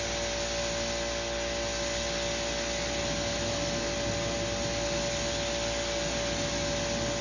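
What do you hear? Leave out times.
Gravity-feed spray gun spraying finish onto a wooden panel door: a steady hiss of air and atomised finish.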